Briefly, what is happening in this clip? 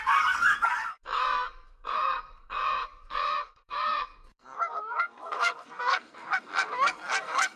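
Animal calls from a string of different recordings cut one after another. First come pitched cries over a held tone.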